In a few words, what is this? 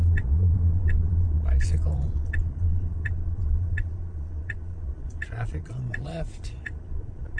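car interior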